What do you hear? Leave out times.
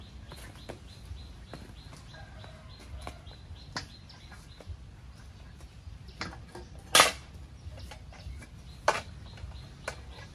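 Scattered knocks and clatters of a metal wok and a plastic basket being handled and set down on a portable gas stove.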